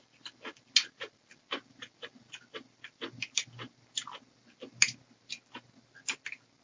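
Close-miked chewing of thick instant ramyeon noodles: faint, irregular wet mouth clicks and smacks, a few each second.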